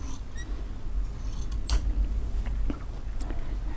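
Fabric shears snipping through a thin linen handkerchief, quiet snips and fabric rustle, with one sharper click about halfway through.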